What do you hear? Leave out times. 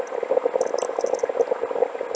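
Screwdriver driving the mounting screws into an SSD's drive bracket: a dense, fast rattling chatter with scattered small clicks.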